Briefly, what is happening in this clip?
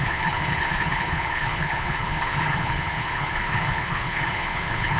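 Evinrude 150 two-stroke outboard motor running at high speed, a steady drone mixed with rushing noise, unchanging throughout.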